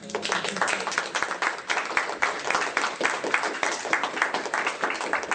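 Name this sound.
audience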